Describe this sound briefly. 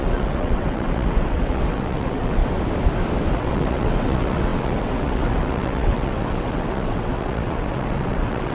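Sea surf washing onto a pebble beach, a steady rush of waves.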